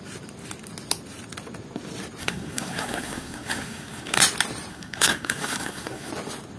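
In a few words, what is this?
stapler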